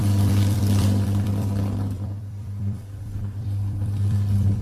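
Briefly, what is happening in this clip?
High-voltage electrical arc burning steadily.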